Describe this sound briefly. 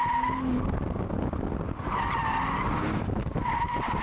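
BMW E30's M20B27 straight-six engine revving up again and again while the car drifts.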